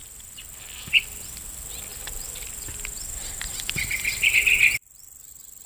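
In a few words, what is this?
footsteps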